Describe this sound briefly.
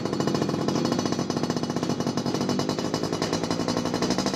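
Yamaha F1ZR's two-stroke single-cylinder engine running through a CRN aftermarket racing exhaust, idling with a rapid pulsing beat.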